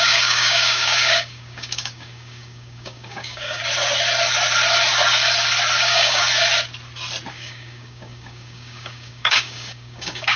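A trimming tool scraping the base of a clay vase turning on a pottery wheel, shaping a rounded bottom: two stretches of steady scraping hiss with a pause between. Near the end comes a sharp knock, then a fainter one.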